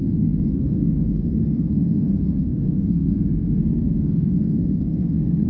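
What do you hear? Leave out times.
Cabin noise aboard a Boeing 737-800, a steady low rumble from its CFM56-7B engines and the airflow.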